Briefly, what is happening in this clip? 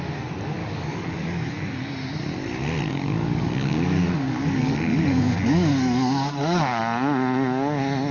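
Enduro motorcycles racing past, engines revving up and down hard as the riders work the throttle.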